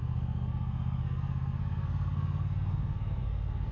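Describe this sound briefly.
Triumph motorcycle engine running while riding along at road speed, mixed with wind noise on the chest-mounted camera's microphone. The engine note shifts several times as the throttle changes.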